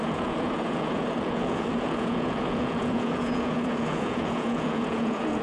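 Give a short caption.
Steady rolling noise of a bicycle ride: tyres on the trail and wind on the microphone, with a faint steady hum underneath.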